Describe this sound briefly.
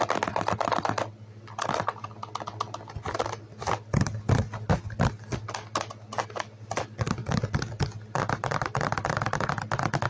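Fingers tapping and scratching rapidly on a clear plastic cup.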